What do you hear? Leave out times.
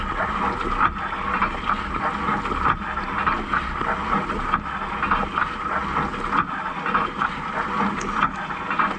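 Water jets from a Siemens dishwasher's spray arms pelting the dishes, racks and camera inside the tub during the wash cycle: a steady rush of spraying and splashing water.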